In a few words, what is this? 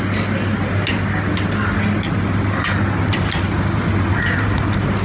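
spoon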